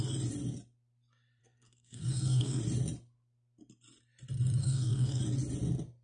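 A Buck 119 knife blade scraping across a Norton oil stone in three long sharpening strokes, each about a second, with short pauses between them. The strokes are raising a burr on the second side of the edge.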